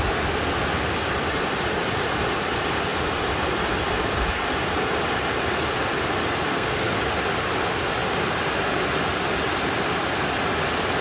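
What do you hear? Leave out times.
Shequaga Falls waterfall rushing steadily, a constant full hiss of falling water.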